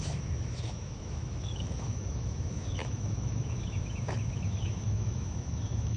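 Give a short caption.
A continuous high-pitched insect trill held steady throughout, over a low steady rumble, with short falling chirps every so often and a few faint clicks.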